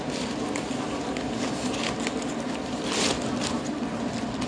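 Paper sandwich wrapper crinkling and rustling as it is unwrapped by hand, with a louder rustle about three seconds in, over a steady low hum.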